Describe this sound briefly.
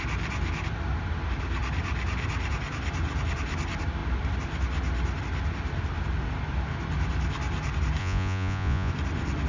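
Tip of a paint marker scrubbing rapidly back and forth on a rough-surfaced stone: a steady scratchy rubbing of quick short strokes.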